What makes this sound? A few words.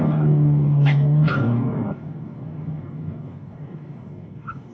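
dog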